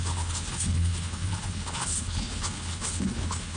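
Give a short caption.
Pen writing and drawing on paper: faint, irregular short scratches and taps as lines and letters are put down, over a steady low hum.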